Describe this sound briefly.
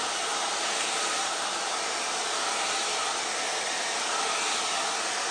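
Handheld hair dryer running steadily while blow-drying hair at the roots: a continuous rush of air with a steady hum in it.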